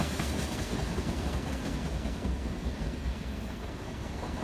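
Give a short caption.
Diesel locomotive horn on a freight train.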